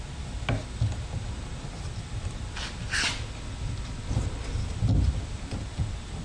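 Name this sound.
camera mount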